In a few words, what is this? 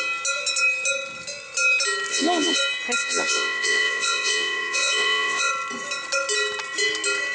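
cowbell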